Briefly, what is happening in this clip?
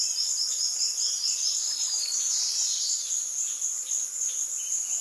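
Chorus of rainforest insects keeping up a steady, high shrill drone.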